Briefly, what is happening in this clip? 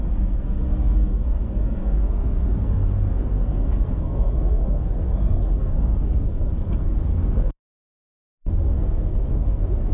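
INEOS Grenadier 4x4 driving along a dirt track: a steady low rumble of the running vehicle and its tyres on the dirt, with a few faint clicks.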